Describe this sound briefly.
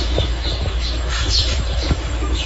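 Small birds chirping in short high notes throughout.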